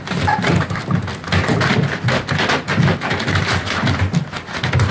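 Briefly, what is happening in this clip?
Labrador Retriever puppies scampering and tussling on newspaper: a steady run of scratchy rustles and clicks from their paws and claws on the paper.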